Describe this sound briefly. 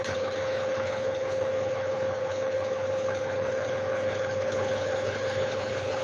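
Strong Simplex Millennium 35 mm film projector running: a steady mechanical whir with a constant hum through it.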